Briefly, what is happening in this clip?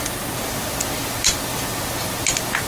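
Sharp, irregular clicks and taps from a handheld plastic power bank being handled and turned over in the hand.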